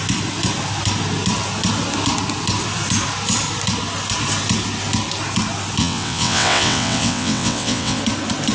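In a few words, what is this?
PEMF therapy device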